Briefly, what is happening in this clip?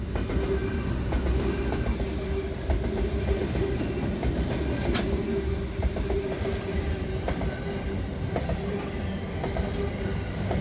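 Freight train passing, its wheels clicking over rail joints with a continuous rumble and a steady humming tone.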